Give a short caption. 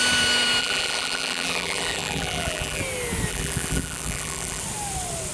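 Radio-controlled scale MD900 helicopter's drive and rotors running with a steady whine.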